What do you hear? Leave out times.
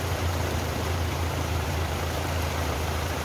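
A vehicle's engine running at low speed with a steady low drone, and its front wheel pushing through floodwater on the road with a continuous rushing splash.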